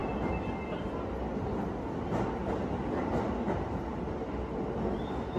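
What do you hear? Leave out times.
Toei 10-300 series electric subway train pulling into an underground station and slowing: a steady running rumble with occasional clacks of the wheels over rail joints.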